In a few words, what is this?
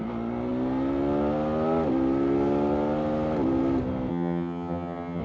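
motorcycle engine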